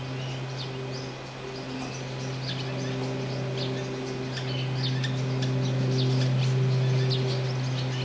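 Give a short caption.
Swallows and house martins twittering: a busy run of short, high chirps throughout, over a steady low hum.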